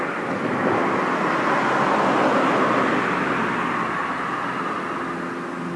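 A passing car: a rush of tyre and engine noise that swells to a peak about two and a half seconds in and then fades away.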